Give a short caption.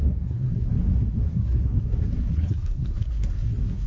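Mountain bike descending a rough dirt trail at speed: heavy wind rumble on the bike-mounted camera's microphone, with the rattle and knocks of the bike jolting over bumps.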